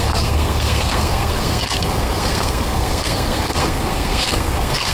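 Footsteps walking through tall grass and weeds, soft steps about every three-quarters of a second.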